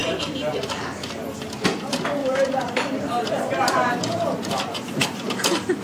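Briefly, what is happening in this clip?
Background chatter of restaurant diners.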